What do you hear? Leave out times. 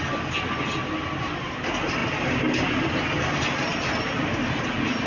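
A heavy truck leaving the steel platform of a hydraulic truck tippler.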